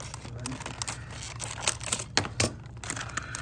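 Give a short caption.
Clear plastic blister packaging of a Greenlight 1:64 die-cast car being pried open and handled by hand.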